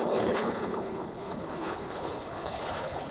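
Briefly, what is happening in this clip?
Skateboard wheels rolling and scraping on concrete.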